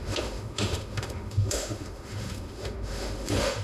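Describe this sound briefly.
Hands fitting a white PVC tubular P-trap under a sink: quick clicks, knocks and clatters of the plastic drain pipes and slip nuts being pushed together.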